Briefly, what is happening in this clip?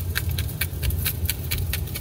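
Rabbit chewing hay: rapid, faint crunching clicks, with now and then a sharper knock or rustle of hay.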